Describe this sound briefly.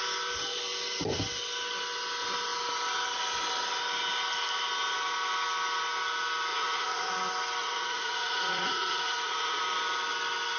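Gyro of a Sfena artificial horizon spinning on 115 V 400 Hz power: a steady electric whine with a light hiss. Several knocks and ticks come from handling the instrument.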